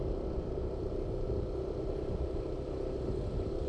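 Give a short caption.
Yamaha Aerox 155 scooter's single-cylinder engine running at a steady cruising speed, with wind buffeting the microphone.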